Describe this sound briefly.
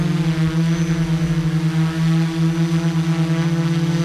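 Small multirotor drone's electric motors and propellers buzzing at a nearly steady pitch, as picked up on board. The loudness pulses rapidly as the several motors beat against each other while the quad holds a gentle cruise.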